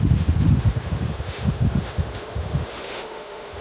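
Wind buffeting the microphone in uneven low rumbling gusts, dying down about three seconds in, with faint rustling.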